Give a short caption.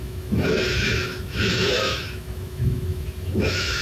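A woman breathing audibly while holding a wheel-pose backbend.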